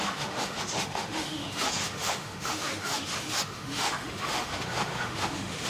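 Fingers scrubbing shampoo lather through long wet hair and over the scalp: a run of irregular, short, wet squishes.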